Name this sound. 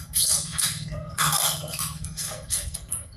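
shellfish shells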